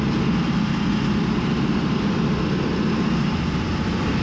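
John Deere 3350 tractor's diesel engine running steadily under load, heard from inside the cab, together with the trailed Zmaj 222 corn picker working as it harvests corn.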